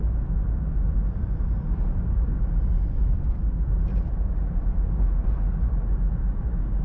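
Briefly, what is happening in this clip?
Road and engine noise heard inside a moving truck's cab.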